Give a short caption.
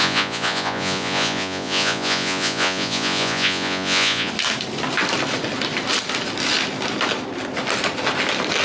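Plastic-wrapped bandages crinkling and a nylon pouch rustling as the bandages are pushed in behind the pouch's elastic straps: an irregular run of crackles and rustles.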